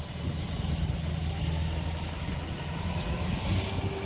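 Diesel engine of a tracked farm machine idling steadily with a low, even hum.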